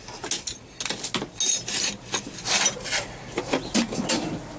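A set of steel open-end spanners clinking and jangling together as they are gathered up by hand: a string of irregular sharp metallic clinks.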